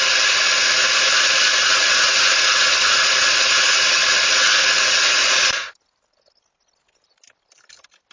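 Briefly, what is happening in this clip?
Wood lathe running steadily with a spindle turning on it.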